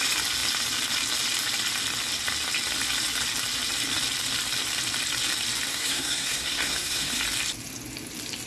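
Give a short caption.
Pork roast searing in olive oil in a skillet: a steady sizzle of hot oil.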